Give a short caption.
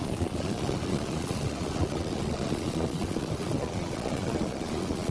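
Motorboat running at speed: a steady engine drone under the rush of water spraying off the hull, with wind buffeting the microphone.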